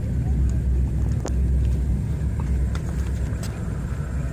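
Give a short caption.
Steady low outdoor rumble.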